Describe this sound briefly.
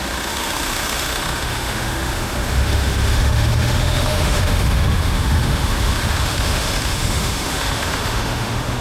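Car engine and tyre noise heard from inside the cabin while driving.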